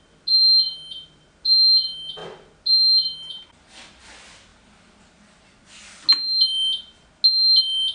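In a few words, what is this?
alarm siren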